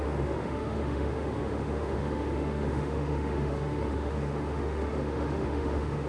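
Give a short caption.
Bard 3-ton wall-mounted heat pump running in cooling mode.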